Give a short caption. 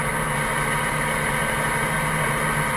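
Helicopter engine and rotor running steadily at ground idle, an even mechanical sound with several steady tones and no change in pitch or level.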